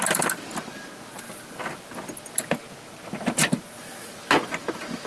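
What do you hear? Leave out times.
Socket ratchet wrench clicking in short runs as a fastener is driven back in, mixed with scattered clinks and knocks of the metal tool against the engine bay.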